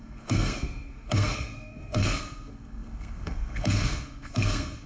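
A hammer strikes a Honda brake rotor at a seized rotor retaining screw six times, in two groups of three with a pause between. Each blow is a sharp metallic hit, some leaving a brief ring. The blows are meant to break the corrosion's grip so the screw will turn without stripping.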